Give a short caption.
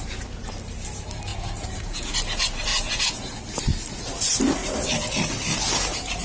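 Black pug panting in quick, rapid breaths close to the microphone.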